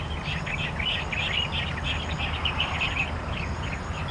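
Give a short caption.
Wild songbirds chirping and chattering in quick, overlapping calls, over a steady high insect whine and a faint insect chirp repeating at an even pace.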